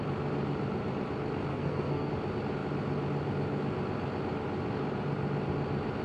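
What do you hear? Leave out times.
John Deere 6630 tractor engine running at a steady, even note while it pulls a slurry dribble-bar applicator across the field.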